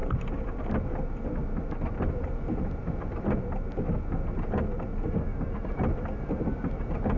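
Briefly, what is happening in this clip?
Steady low rumble of a car on the move, with frequent irregular sharp knocks and rattles.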